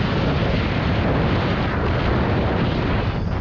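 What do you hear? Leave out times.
Wind buffeting a moving motorcycle rider's microphone: a loud, steady, deep roar that masks the engine.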